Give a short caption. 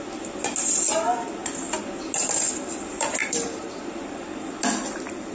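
Metal ladle clinking and knocking against the side of a metal soup pot as pork backbones are pushed down into the water. About half a dozen sharp clinks come at uneven intervals.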